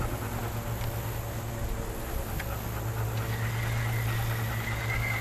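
Small electric motor of a fishing reel whining steadily as it winds line in after a cast, coming in clearly a little past halfway, over a steady low hum.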